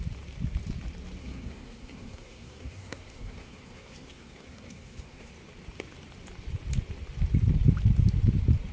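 Rain falling steadily: an even hiss with scattered sharp drop ticks. An uneven low rumble fades out after about a second and builds up again from about seven seconds in.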